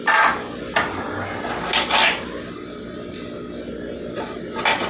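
A few brief knocks and scrapes, three in the first couple of seconds and two more near the end, from a lime garnish being picked up and cut on a bar-top cutting board.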